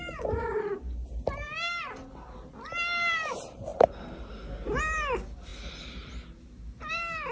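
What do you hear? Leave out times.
Cat meowing repeatedly.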